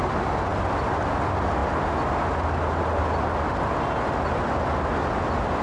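Steady outdoor background noise: an even low hum with a hiss over it, unchanging, with no distinct events.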